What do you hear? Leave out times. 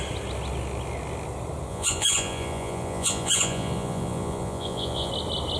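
Black woodpecker nestlings calling from the nest hole.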